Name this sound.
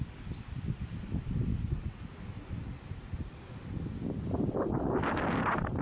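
wind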